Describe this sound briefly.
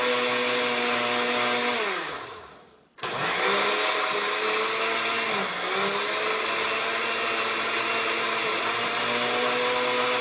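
Countertop blender running on a thick banana, ginger and Greek-yogurt smoothie.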